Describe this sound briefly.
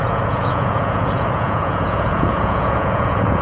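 Class 43 HST power car's diesel engine idling steadily.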